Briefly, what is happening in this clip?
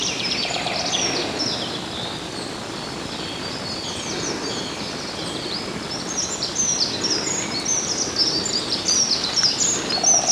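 Songbirds singing in woodland.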